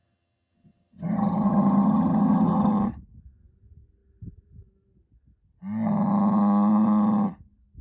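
Black Angus herd bull bellowing: two long, loud calls of about two seconds each, a few seconds apart, each held at a steady low pitch.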